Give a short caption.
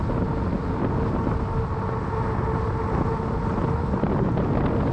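Wind rumbling on the microphone of a fat bike riding along an asphalt path.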